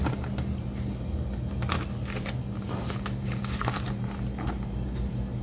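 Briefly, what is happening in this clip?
Paper rustling and crinkling as a folded glossy brochure is handled and unfolded, in scattered short crisp rustles. A low steady hum runs underneath.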